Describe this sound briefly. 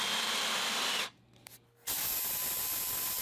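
Cordless drill with a number 6 bit boring into a cast-iron engine block.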